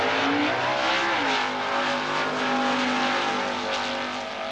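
Super Stock drag racing car engine running hard at full throttle. Its pitch drops once about one and a half seconds in, then holds steady.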